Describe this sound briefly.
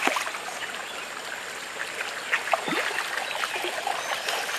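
River water trickling and splashing over a low mossy stone wall, with small drips and ticks.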